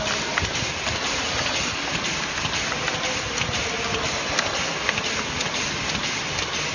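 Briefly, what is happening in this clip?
Automatic plastic spork feeder and flow-wrap packaging machine running.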